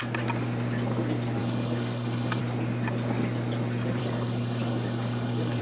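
An aquarium's running equipment: a steady low electrical hum with water bubbling and trickling. A single sharp click comes right at the start.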